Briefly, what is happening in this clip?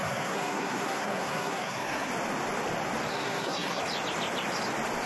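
River water rushing steadily over shallow rapids.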